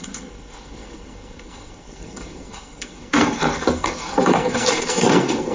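Clear plastic water tank of a Jura Impressa A5 coffee machine being handled. Faint clicks at first, then a couple of seconds of irregular plastic knocking and rattling starting about halfway through.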